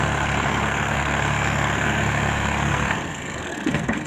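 Ghazi tractor's diesel engine running hard under load as it drags a loaded trolley through deep sand, front wheels lifted. About three seconds in, the engine sound drops off sharply to a much lower level.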